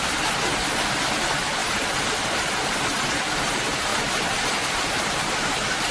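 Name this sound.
rain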